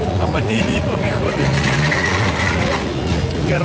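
Freight train of covered hopper cars rolling past close by, with a steady low rumble of wheels on the rails.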